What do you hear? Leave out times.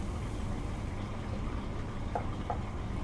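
Butter sizzling steadily as it melts and foams in a hot frying pan, stirred with a wooden spatula.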